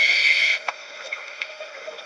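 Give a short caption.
Scuba regulator breathing underwater, heard through a camera housing.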